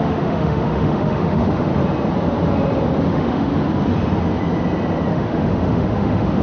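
Steady rumbling background noise with a hiss, even and unbroken, like distant traffic or machinery.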